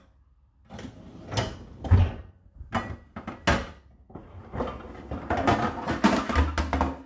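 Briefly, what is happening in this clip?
Pans, plates and a plastic tray being handled in a dishwasher's racks: a run of clattering and scraping bursts with sharp knocks.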